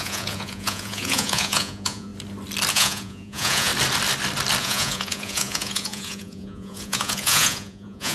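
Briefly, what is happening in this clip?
A hand stirring and rummaging through a pile of dry, curled wood-bark chips: crisp rustling and crackling in a series of bursts, with short pauses between them.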